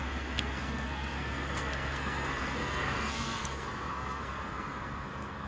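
Road traffic on the street: a steady low rumble of passing cars, with tyre noise swelling about two to four seconds in.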